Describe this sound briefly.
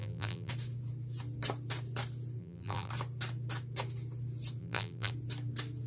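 A tarot deck being shuffled by hand.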